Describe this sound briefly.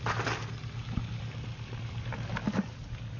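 Steady low rumble of wind buffeting a body-worn camera's microphone.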